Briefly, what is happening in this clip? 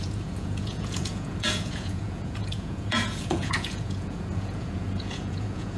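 A wooden spatula turns pork trotters in braising liquid in a multicooker's inner pot. There are soft wet stirring sounds and about five sharp knocks of the spatula against the pot, over a low steady hum.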